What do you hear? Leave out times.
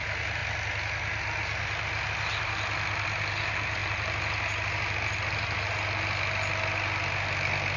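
Diesel farm tractor engine running steadily as it pulls a cultivator through ploughed soil, growing louder as it draws closer.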